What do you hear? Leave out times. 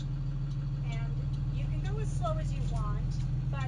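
School bus engine running steadily as the bus pulls slowly forward, heard from inside the cab as a low, even hum.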